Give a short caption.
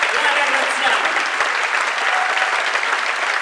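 Concert-hall audience applauding steadily.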